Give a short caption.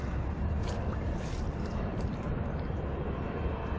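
A steady low engine drone runs throughout, with scattered sharp clicks and ticks over it.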